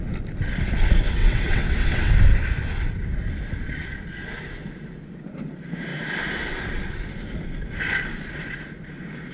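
Alpine skis hissing and scraping over packed snow through a series of turns, the noise swelling with each turn and fading between them. A low rumble of wind on the microphone runs under the first half.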